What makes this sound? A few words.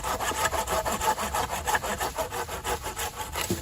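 hand saw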